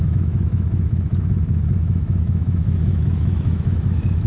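Harley-Davidson Street 500's 500 cc V-twin idling steadily through an aftermarket exhaust.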